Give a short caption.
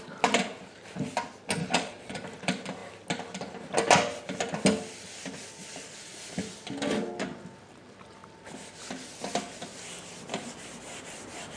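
Running water, like a kitchen tap, with scattered knocks and clatter of kitchen things.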